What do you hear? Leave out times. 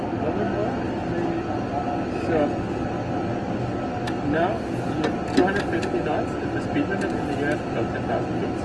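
Steady rumble of an airliner flight simulator's cockpit sound, the simulated engine and airflow noise of a climb, with a faint steady tone, scattered small clicks and low talk in the background.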